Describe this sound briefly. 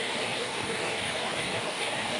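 Water rushing steadily over rocks at a small waterfall and river rapids.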